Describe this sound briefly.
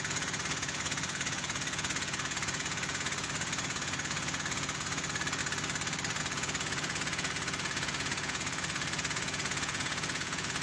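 Small engine powering a portable water-well drilling rig, running steadily at a constant speed.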